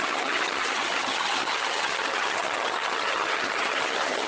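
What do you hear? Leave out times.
Water running fast down a narrow lined channel on a mountainside, a steady rushing and splashing flow.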